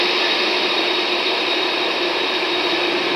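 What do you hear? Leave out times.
Jet engines of an AirBridgeCargo Boeing 747-400 freighter running, a steady rushing noise with a high whine.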